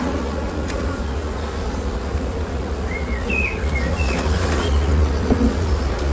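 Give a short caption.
Honeybees buzzing around an open hive: a steady hum of many bees.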